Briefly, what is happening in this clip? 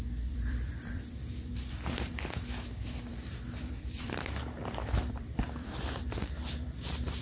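Irregular close-up tapping and scratching of fingers on a small object held right at the microphone.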